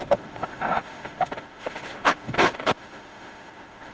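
Sharp metallic clicks of a ratcheting tap wrench turning a tap into an M12 hole in an aluminium plate. There are a few light clicks in the first second, then three louder ones about a third of a second apart a little past the middle.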